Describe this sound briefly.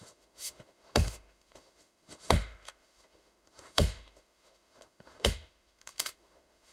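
Fiskars axe chopping into a thin standing tree trunk.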